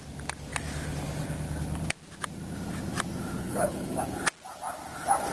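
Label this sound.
car engine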